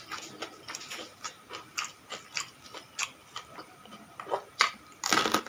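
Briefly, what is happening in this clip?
Close-up eating sounds: chewing and crunching of rice, omelette and raw cabbage eaten by hand, as many irregular sharp crunches and mouth smacks, with the crinkle of raw cabbage leaves being torn.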